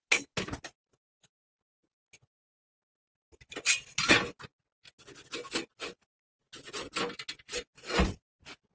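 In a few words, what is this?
angle grinder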